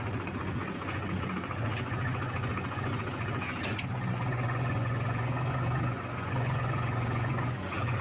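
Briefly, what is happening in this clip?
Tractor's diesel engine running steadily under load while it pulls a two-bottom mouldboard plough through the ground.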